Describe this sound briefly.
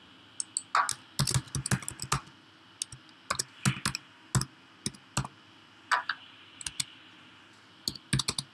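Typing on a computer keyboard in uneven bursts.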